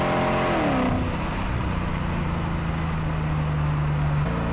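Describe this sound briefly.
Mercedes-Benz CLS55 AMG's supercharged 5.4-litre V8, with a Supersprint exhaust, heard from inside the cabin as the car accelerates. Early on the engine note rises and falls quickly several times as the car pulls away.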